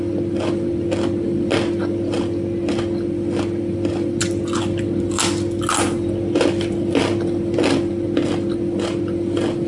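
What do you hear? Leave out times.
Close-up eating of raw fruit and vegetable slices.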